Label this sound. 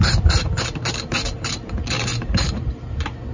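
ratchet wrench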